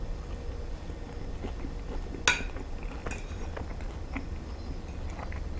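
Metal fork clinking and scraping against a ceramic plate while picking up food, in a few quiet light clicks with one sharper clink about two and a half seconds in.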